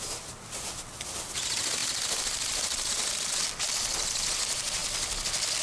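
Bionic Bird flapping-wing drone beating its wings fast, a rapid high clatter that starts about one and a half seconds in.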